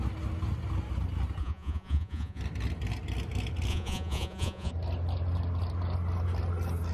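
A car engine idling loudly with a steady low note, pulsing rhythmically from about one to six seconds in.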